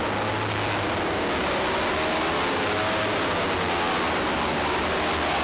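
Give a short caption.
A pack of Kawasaki Ninja 250 four-stroke race bikes passing through a corner close by, loud, many engines revving up and down over one another.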